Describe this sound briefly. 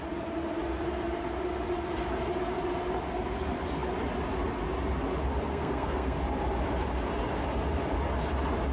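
Double-deck electric passenger train passing below and pulling away, its motors giving a whine that slowly rises in pitch over a deep rumble, with the wheels clicking over the rail joints.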